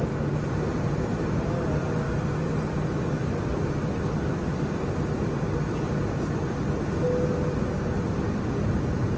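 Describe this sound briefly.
Steady rumble of an Airbus A320-200 airliner in flight, heard inside the cabin: engine and airflow noise.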